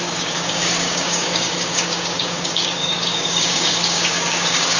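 Marinated chicken drumsticks sizzling in hot oil in a pan: a steady hiss with scattered small crackles, over a steady low hum. A short tap sounds about a second in.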